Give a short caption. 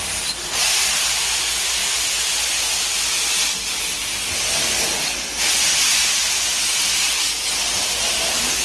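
Carpet-extraction wand on an Everest 650 extractor, spraying and vacuuming across carpet tiles.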